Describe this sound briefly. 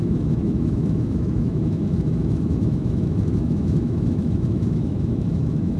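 Cabin noise of a Boeing 737 climbing out after takeoff: the jet engines at climb power and the rush of air over the airframe, heard inside the cabin as a steady, loud, low rumble.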